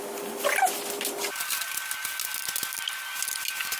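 Light handling sounds of a toothed drive belt being worked onto the supercharger pulleys and idler: a short squeak under a second in, then scattered light clicks and taps.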